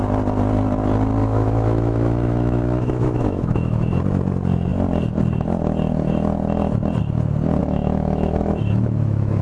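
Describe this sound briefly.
Bajaj Pulsar NS200's single-cylinder engine revving up and dropping back several times as the motorcycle accelerates and shifts gears, with a steady low rumble underneath.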